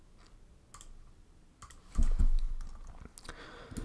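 Scattered faint clicks at a computer as the slideshow is advanced. About two seconds in there are a couple of dull thumps, the loudest sounds.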